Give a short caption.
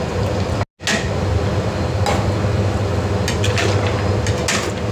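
Metal ladle and spatula clanking and scraping against a large aluminium wok while a stir-fry is tossed.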